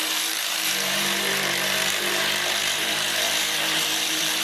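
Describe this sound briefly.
Cordless power driver spinning a T25 Torx screw out of a plastic crankcase breather block. It runs steadily.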